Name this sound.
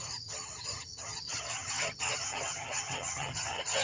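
bird chicks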